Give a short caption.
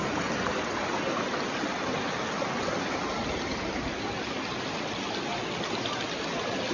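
Shallow mountain river rushing over a rocky streambed: a steady, dense noise of running water.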